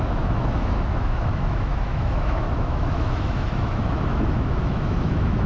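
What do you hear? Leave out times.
Steady low road rumble of a moving car.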